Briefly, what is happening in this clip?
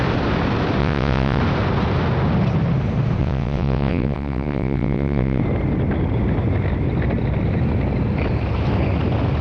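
Heavy wind rushing over the microphone of a camera on a Honda VTX V-twin cruiser riding at road speed, with the motorcycle's engine running underneath. The level stays steady throughout.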